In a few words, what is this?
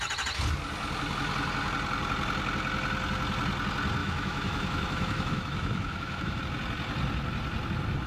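diesel engine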